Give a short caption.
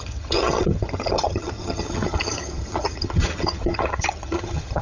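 Close-miked chewing and crunching of a crispy-skinned fried chicken drumstick in butter chicken sauce: bites, crackles and mouth sounds.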